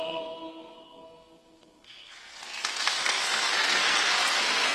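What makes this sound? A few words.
applause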